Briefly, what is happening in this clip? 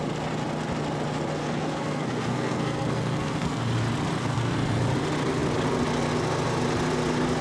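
Ariens two-stage snowblower with its engine running steadily under load while it clears snow, the auger and chute throwing snow.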